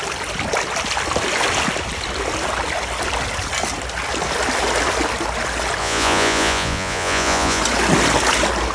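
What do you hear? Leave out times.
Water rushing through a breach in a beaver dam, a steady flow through the gap.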